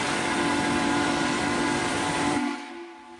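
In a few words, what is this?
steam locomotive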